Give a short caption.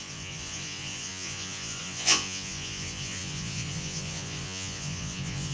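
Fish braised in coconut-milk adobo sauce simmering in a pan, a steady bubbling sizzle.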